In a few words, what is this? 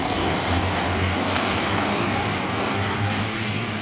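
kart engine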